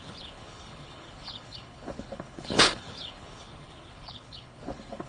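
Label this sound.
crack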